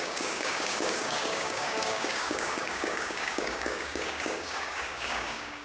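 Audience applauding, dying away near the end.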